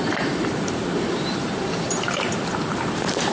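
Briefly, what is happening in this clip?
Czechoslovakian wolfdog chewing on a piece of raw meat.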